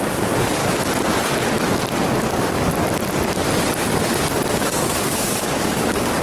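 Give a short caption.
Steady rushing road and wind noise of a Jeep driving on a wet highway in rain, with no break or change.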